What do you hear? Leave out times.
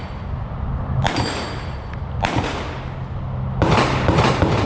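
Gunshots: a long rapid string of shots.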